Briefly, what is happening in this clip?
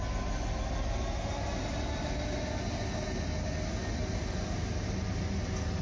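Class 66 diesel locomotive's EMD two-stroke engine pulling a train away from a standstill, its pitch rising as it gathers speed.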